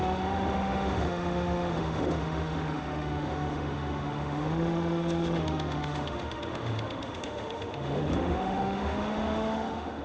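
A Nissan car's engine and road noise heard from inside the cabin while driving, the engine note falling and rising, and climbing again near the end as it accelerates. A rapid, even, high ticking runs for about three seconds in the middle.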